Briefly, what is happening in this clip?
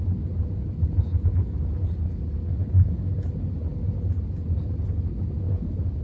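Cabin noise inside an Airbus A320 on approach with flaps extended: the steady low rumble of engines and airflow, with a faint steady hum above it.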